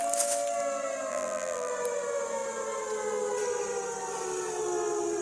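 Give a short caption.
Air-raid siren wailing, its pitch slowly falling.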